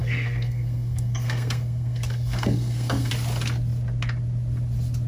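Scattered light clicks and taps of painting at a table: a brush against a small plastic paint cup and a rock being handled and set down. A steady low hum runs underneath.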